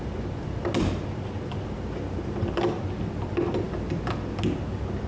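Irregular small clicks and taps of plastic, about eight in all, the loudest about half a second in, as a battery and its wires are pressed into the battery compartment of a Schlage keypad door lock.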